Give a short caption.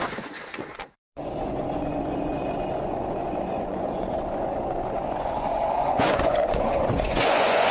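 Cars driving, with road and engine noise.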